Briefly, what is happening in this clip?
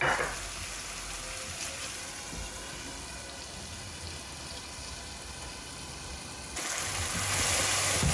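Spices and tomato purée frying in oil in a frying pan, sizzling steadily while a wooden spatula stirs and scrapes through the thick curry base, with occasional louder knocks of the spatula against the pan.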